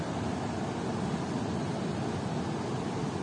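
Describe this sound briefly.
Waterfall running, a steady, even rush of falling water.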